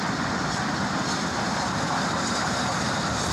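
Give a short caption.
Steam trains passing: a steam locomotive working past with its train of goods vans.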